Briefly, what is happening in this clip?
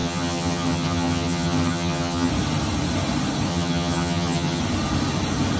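Pink noise test signal from a Midas M32R mixer's oscillator played through a stage monitor loudspeaker: a steady, even hiss that does not change. It is the measurement signal used to read and equalise the monitor's frequency response.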